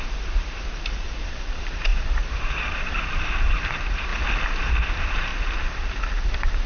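Mountain bike riding fast down a dirt singletrack, picked up by a camera on the bike or rider. Wind buffets the microphone in a low, uneven rumble, the tyres hiss over the dirt, and a few sharp clicks and rattles come from the bike.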